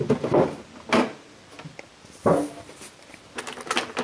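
The lid of a metal tin is worked off, with a few separate knocks and scrapes. Near the end come light clicking and rustling as plastic figures in a plastic tray are handled.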